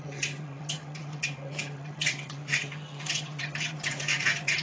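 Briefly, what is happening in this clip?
Mustard seeds heating in hot oil in a kadai and starting to splutter.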